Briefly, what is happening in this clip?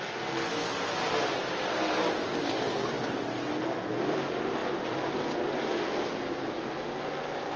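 Several dirt-track stock cars racing on a clay oval, their engines rising and falling in pitch as they lift into the turns and accelerate off them. The sound swells louder several times as cars go past.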